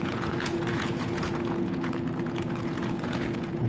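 Clear plastic bag of cables rustling and crinkling in short handling noises as it is moved about, over a steady background hum.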